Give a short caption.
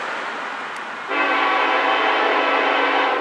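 Air horn of an approaching diesel locomotive, the UP SD70ACe leading the NS track geometry train, sounded from a distance.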